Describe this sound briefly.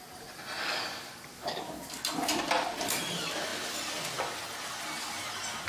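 Tap water running into a ceramic washbasin and splashing over hands.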